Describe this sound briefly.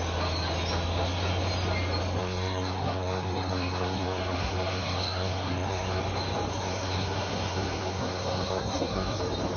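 Zoomlion crawler bulldozer at work: its diesel engine runs steadily with a deep hum while the steel tracks give a continuous high squeal.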